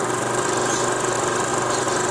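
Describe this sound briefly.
16 mm film projector running: a steady whirring with a fast even flutter, a constant hum and scattered faint ticks.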